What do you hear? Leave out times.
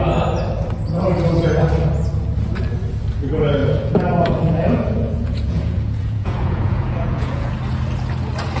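Water trickling and dripping, with indistinct voices and a steady low hum underneath.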